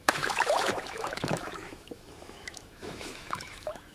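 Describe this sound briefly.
Water splashing and sloshing at the side of an inflatable boat as a wels catfish is held and handled at the surface.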